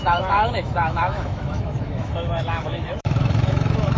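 People talking over a low engine rumble; about three seconds in the sound cuts abruptly to a louder, steady low hum of vehicle engines.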